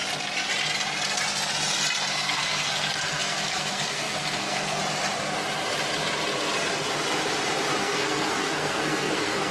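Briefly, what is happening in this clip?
Steady mechanical drone of heavy machinery at an aggregates works, with several low, even hum tones over a broad rushing noise.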